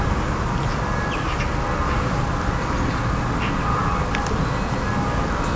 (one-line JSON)
{"title": "Maintenon, France - Bells and birds", "date": "2015-12-28 11:00:00", "description": "Bells are ringing and birds are singing. General ambience of this semi-rural place.", "latitude": "48.59", "longitude": "1.59", "altitude": "132", "timezone": "Europe/Paris"}